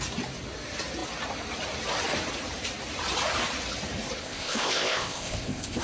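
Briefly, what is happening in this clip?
Footsteps wading through shallow floodwater on a flooded floor, a sloshing swish with each step.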